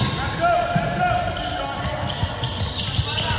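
Basketball game in a gym: the ball bouncing on a hardwood court, sneakers squeaking briefly about half a second in, and indistinct voices of players and spectators.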